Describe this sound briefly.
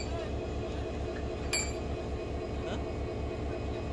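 Diesel locomotive engine idling steadily close by.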